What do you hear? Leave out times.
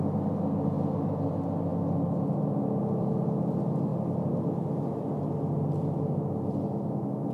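Large gong on a stand played with a mallet, giving a continuous dense drone of many tones that swells and ebbs slowly, with no separate strikes standing out.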